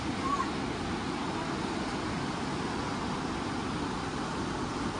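Steady rushing of a swollen river running fast over rapids, an even noise without rhythm.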